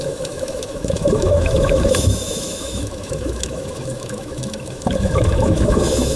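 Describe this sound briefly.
A scuba diver breathing through a regulator underwater.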